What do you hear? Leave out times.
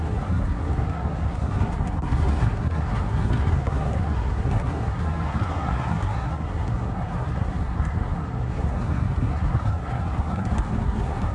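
Steady road and engine noise inside a moving car's cabin: a constant low rumble from the tyres and engine.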